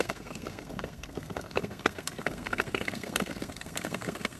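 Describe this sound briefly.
Baby stroller wheels rolling over a coarse asphalt path: a dense, irregular crackle of small clicks and ticks.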